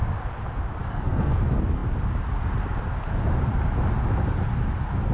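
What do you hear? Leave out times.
Wind blowing across a GoPro's microphone: a loud, steady rumble with an even hiss above it.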